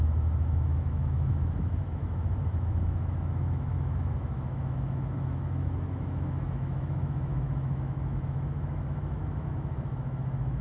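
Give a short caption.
Distant thunder rumbling on and on from a thunderstorm, a deep low rumble that swells and eases without letting up.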